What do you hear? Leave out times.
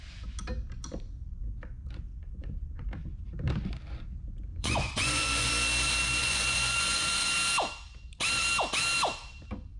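Handheld power tool run in short triggers on the leaf spring's side clasps.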